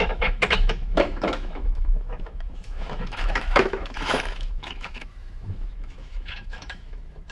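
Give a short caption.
Metal partition panels knocking, scraping and rattling as a police car partition is fitted and bolted into place, with runs of quick clicking through the later part.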